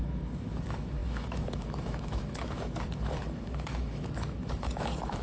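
Handling and rummaging noise close to a phone's microphone: a run of light clicks, taps and rustles starting about half a second in, busiest and loudest near the end, over a low room hum.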